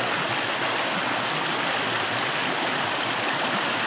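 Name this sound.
stream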